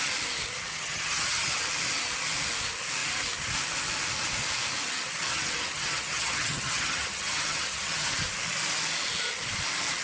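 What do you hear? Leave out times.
Angle grinder with a sanding disc sanding a burl log as it turns on a wood lathe: a steady hiss of abrasive on wood over the running grinder motor.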